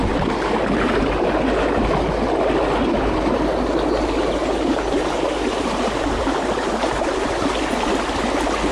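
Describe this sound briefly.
Creek water running steadily over rocks, close by.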